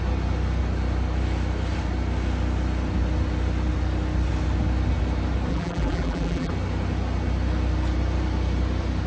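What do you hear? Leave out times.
Bin-washing trailer's engine running steadily at a constant speed.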